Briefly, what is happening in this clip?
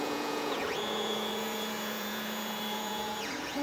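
FDM 3D printer mid-print.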